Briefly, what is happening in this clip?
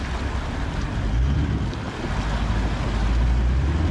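Four-wheel-drive engine running at low speed.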